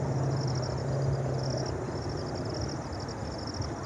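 Insects chirring in high-pitched pulsed bursts, each well under a second long and repeating every second or so, with a low steady hum underneath that fades out about two seconds in.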